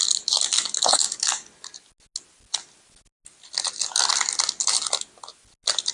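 Foil wrapper of a Pokémon Crown Zenith booster pack crinkling and tearing as it is pulled open by hand, in three spells of crackly rustling.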